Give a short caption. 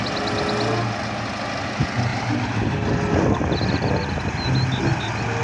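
Dump truck engine running as a steady rumble.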